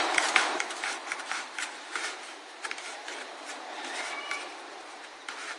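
Hands working a Kydex cheek rest on a rubber-overmolded rifle stock while its mounting bolts are tightened: light clicks and rubbing of plastic on rubber, dense at first and tapering off to near quiet.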